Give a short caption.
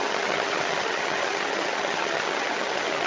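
Nozzle-type vacuum packing machine running its cycle on a bag of grain: a steady mechanical hum with a thin high whine over a hiss of moving air.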